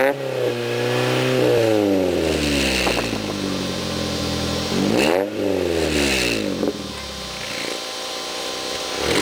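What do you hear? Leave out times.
Toyota AE86's 4A-GE four-cylinder engine revved repeatedly with the car standing still, heard right at the Varex Rocket muffler's tailpipe: a series of throttle blips, each rising quickly and falling back toward idle, some in quick succession, with longer idle stretches between groups.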